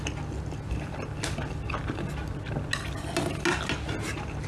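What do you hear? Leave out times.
A person chewing and slurping spicy instant noodles, with small clicks of chopsticks on the plate and a few short, louder slurps. A steady low hum runs underneath.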